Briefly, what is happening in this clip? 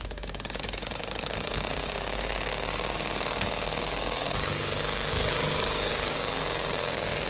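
Miniature Stirling-engine tank models running.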